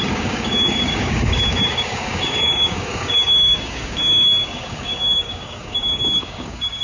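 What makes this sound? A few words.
backup alarm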